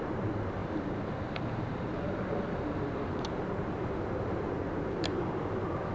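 Steady low background rumble with three faint, short high clicks about two seconds apart.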